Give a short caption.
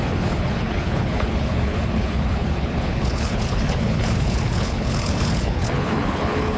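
Cabin noise inside a 185 series electric multiple unit under way: a steady low rumble of wheels on rails and running gear.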